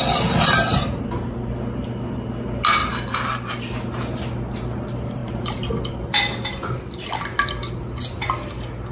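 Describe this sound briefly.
Metal spoon clinking and scraping against a stainless steel saucepan while stirring a chili-garlic mixture into syrup, in clusters separated by pauses.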